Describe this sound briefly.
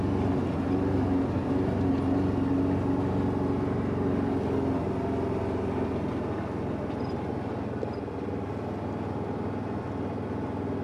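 A vehicle's engine running as it drives, heard from inside the cab, growing slowly louder.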